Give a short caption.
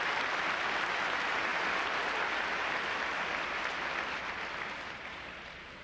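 Arena audience applauding a landed tumbling pass.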